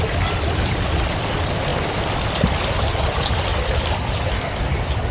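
Steady splashing of water from a tiered stone fountain, falling from its bowls into the basin below.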